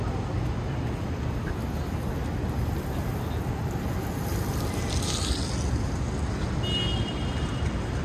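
City street ambience: a steady low rumble of traffic, with a brief hiss about four and a half seconds in and a short high-pitched squeak a little after six and a half seconds in.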